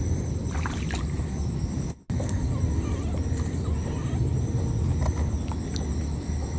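Steady low rumbling noise with a faint, wavering high whine and a few scattered light ticks; the sound cuts out briefly about two seconds in.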